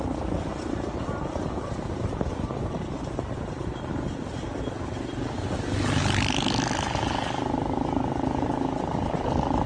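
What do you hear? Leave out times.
Motorcycle engine running steadily as it rides along a street.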